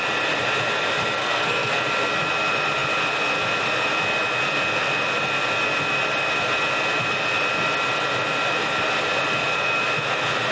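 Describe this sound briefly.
Jet engine running steadily: an even rush of noise with a constant high-pitched whine.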